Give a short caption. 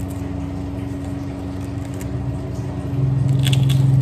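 A kitchen knife working at a tough onion, faint cuts and clicks over a steady hum.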